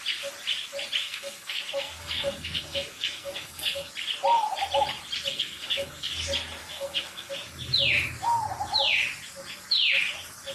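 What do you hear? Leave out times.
Outdoor insect and bird ambience: a fast, high insect trill runs throughout over a lower steady pulsing.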